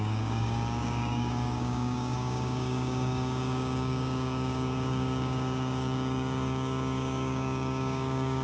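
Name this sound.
outboard motor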